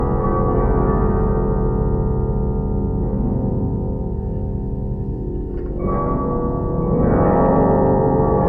Soundscapes > Other
Text-AeoBert-Pad-07
strings, dischordant, swells, wind